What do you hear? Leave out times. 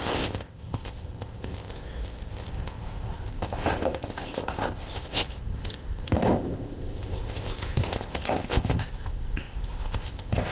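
Irregular taps, knocks and crinkling rustles of plastic wrestling action figures being handled and knocked about on a cardboard box.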